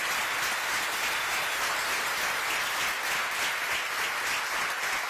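Audience applauding, many hands clapping steadily, dying down near the end.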